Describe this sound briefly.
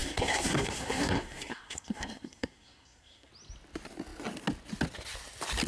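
Cardboard box of a new fire pit being handled and opened: scattered knocks and scrapes.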